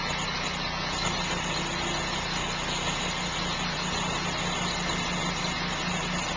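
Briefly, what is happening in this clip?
Ready-mix concrete mixer truck's diesel engine running at idle.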